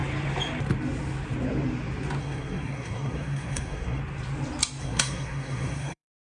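Steady low hum of room ventilation, with a few sharp handling clicks about half a second in and twice around four and a half seconds in, cutting off to silence about five and a half seconds in.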